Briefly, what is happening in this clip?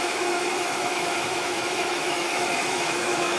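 Electric blender running steadily at high speed as it blends a dressing.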